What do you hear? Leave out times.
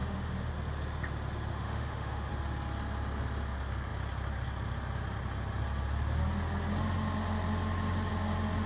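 Diesel engine of a CAT TH460B telehandler running steadily.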